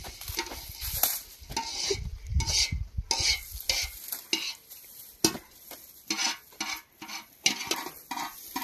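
Bundled straw broom brushing over bare packed ground in light, irregular swishes, one short stroke after another.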